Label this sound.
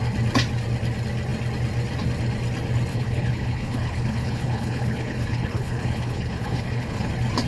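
welding machine engine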